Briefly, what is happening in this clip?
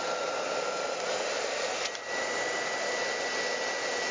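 Handheld hair dryer blowing steadily.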